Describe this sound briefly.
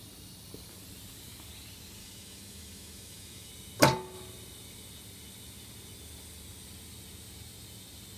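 Large-format pneumatic heat press at work.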